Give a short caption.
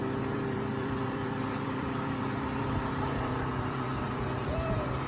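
Motorboat engine running steadily at cruising speed, with water rushing through the churning wake and irregular low buffeting.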